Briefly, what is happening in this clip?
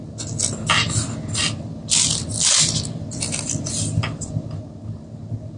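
Hands handling paper planner stickers and pages.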